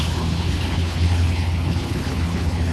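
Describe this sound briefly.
A road vehicle driving: a steady low engine hum with road noise.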